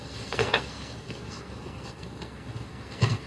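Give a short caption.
A handful of short, light clicks and knocks spread out irregularly.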